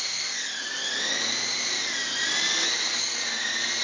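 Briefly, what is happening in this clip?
Blade CX3 coaxial RC electric helicopter in flight.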